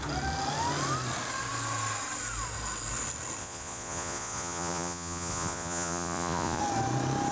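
Jeep Cherokee engine revving under load as its mud tyres spin in the mud, with a whine that rises and falls in pitch.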